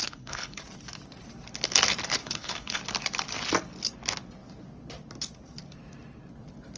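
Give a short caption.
Small plastic jewelry bags crinkling and rustling as they are handled and opened, with scattered light clicks and taps.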